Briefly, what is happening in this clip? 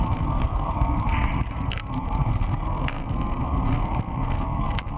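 Steady wind rumble and road vibration on a bicycle-mounted camera riding fast in a racing pack, with scattered sharp clicks and knocks from the bike.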